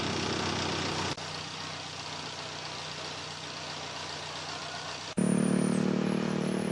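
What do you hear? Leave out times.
A vehicle engine running.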